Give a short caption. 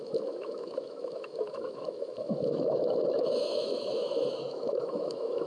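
Scuba regulator breathing heard underwater.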